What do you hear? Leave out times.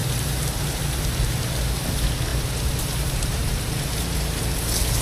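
Water spray from a pressure-washing wand hissing against a house wall, over the steady low hum of the pressure washer's engine running.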